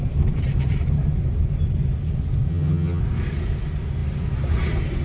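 Car driving slowly, heard from inside the cabin: a steady low rumble of engine and road noise. Two brief hissy swells come about three and four and a half seconds in.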